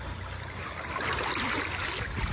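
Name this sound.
water splashing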